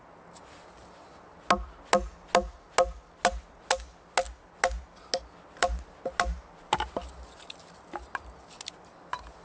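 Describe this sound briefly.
Splitting a small stick by batoning a knife with a wooden stick.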